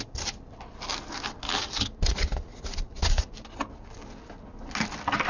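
Foam packing inserts rustling and scraping in a cardboard box as a layer is lifted out and a part is pulled from its foam cutout, with two dull bumps a little over one and a half and two and a half seconds in.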